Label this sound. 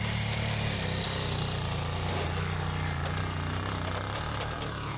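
motor scooter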